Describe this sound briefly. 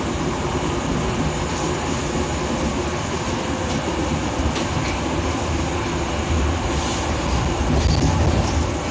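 Running noise inside a Berlin U-Bahn F79 subway car in motion: a steady rumble of wheels on the track.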